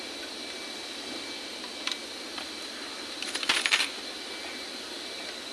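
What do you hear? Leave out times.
Small metal tools clinking and clicking as they are handled on a sewing worktable.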